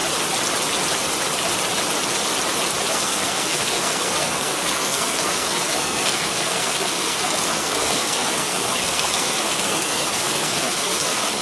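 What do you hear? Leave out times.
Steady rain, an even hiss that neither breaks nor changes.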